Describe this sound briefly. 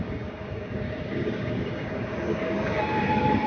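Pesa Elf EN76 electric multiple unit pulling away, wheels knocking over the rail joints under a steady electric whine.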